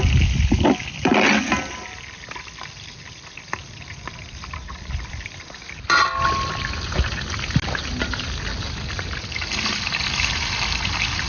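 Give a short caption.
Sliced onions frying in hot fat in a cauldron over a wood fire.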